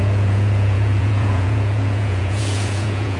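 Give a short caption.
Steady low mechanical hum of a running room machine such as an air conditioner or fan.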